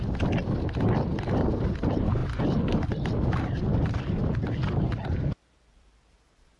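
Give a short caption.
Hoofbeats of a ridden horse moving over wet grass, a dense run of soft knocks with tack jingling, over a heavy low rumble of movement on the horse-mounted camera.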